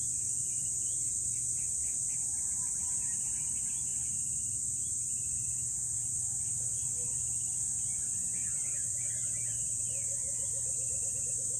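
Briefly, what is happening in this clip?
Steady, high-pitched insect chorus that runs unbroken.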